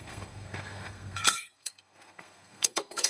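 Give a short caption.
Steel hand tools and parts clinking and rattling against each other as they are handled, in several bursts of sharp, ringing clinks.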